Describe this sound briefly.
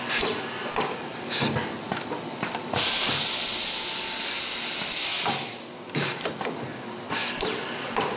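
Semi-automatic C-frame riveter cycling from hole to hole.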